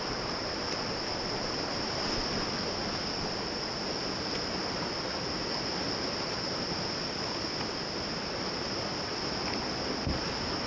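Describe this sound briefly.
Whitewater river rushing steadily around a kayak, a continuous hiss of fast current heard close up, with a few sharp knocks, three in all.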